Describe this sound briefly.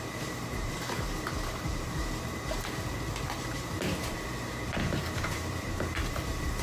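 Hands kneading seasoning into raw ground meat in a pan.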